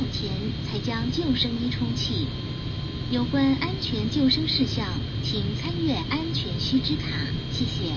Beigan Airport, Taiwan - In the cabin
In the cabin